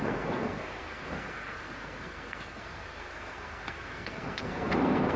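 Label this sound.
wind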